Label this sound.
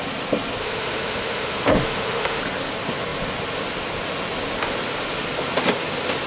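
car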